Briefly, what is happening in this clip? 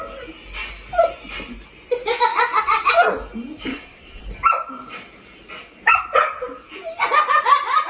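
A dog barking in several separate sharp barks at a toy train circling its track.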